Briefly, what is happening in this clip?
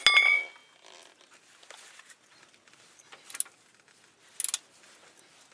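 Socket wrench working the castle nut on a Prius outer tie rod end.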